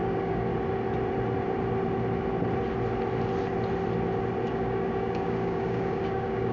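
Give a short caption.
Steady room hum carrying a constant tone, like a classroom's ventilation and equipment running.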